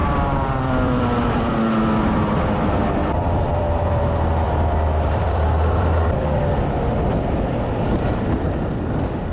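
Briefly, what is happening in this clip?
125cc two-stroke kart engine heard onboard, revving hard and dropping back again and again as the kart accelerates and brakes through the corners, its pitch rising and falling.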